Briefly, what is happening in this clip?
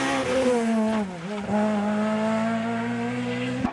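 Rally cars passing one after another at full throttle on a tarmac stage: high-revving engines whose pitch drops and climbs again through gear changes as each car brakes into the bend and accelerates away.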